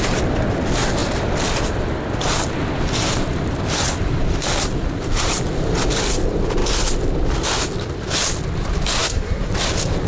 chesil cove, Portland, Dorset, UK - walking on chesil beach